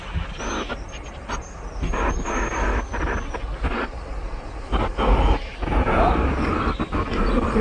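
Outdoor street ambience: a steady low rumble like passing traffic, with brief voices of passers-by.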